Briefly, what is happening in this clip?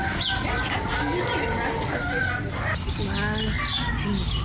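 Barnyard chickens clucking and calling in many short calls throughout, with indistinct people's voices underneath.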